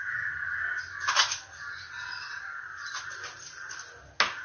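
Steel spoon clinking against glass tumblers as toppings are spooned onto glasses of lassi: one clink about a second in and a sharper tap near the end. A steady, high-pitched sound carries on underneath.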